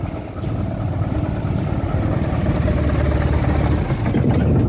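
Light truck engine idling steadily, with a brief louder swell about four and a half seconds in.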